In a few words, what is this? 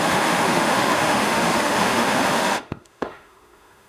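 hiss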